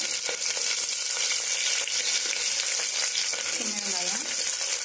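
Chopped onions, curry leaves and a green chilli sizzling in hot oil in a stainless steel pressure cooker: a steady frying hiss with a few light clicks as more pieces drop into the oil.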